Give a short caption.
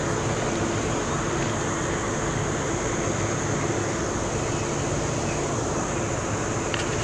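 Steady rumble of an idling vehicle engine mixed with wind noise, with a constant high hiss above it.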